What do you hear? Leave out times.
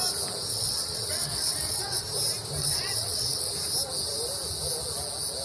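Three black-powder gunshots.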